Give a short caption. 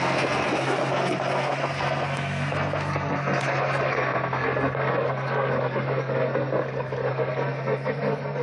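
A lifted 1987 Toyota 4Runner's engine running and changing pitch as the truck drives over dirt and gravel.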